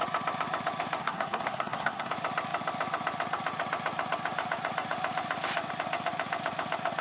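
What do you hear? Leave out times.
Single-cylinder diesel engine of a two-wheel walking tractor running steadily, with an even, rapid chugging beat.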